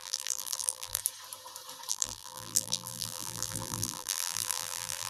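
Potato cubes coated in semolina deep-frying in hot oil in an aluminium kadai: a steady sizzle with many small crackles and pops. It grows louder after the middle, as more pieces are dropped into the oil.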